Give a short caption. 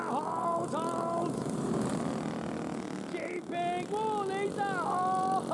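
Several racing go-kart engines running as the pack goes by, a steady drone under a man's loud, excited commentary.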